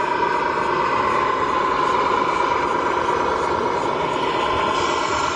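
Radio-controlled scale model MAN semi-truck driving, giving a steady engine-like hum with one strong mid-pitched tone and no rise or fall.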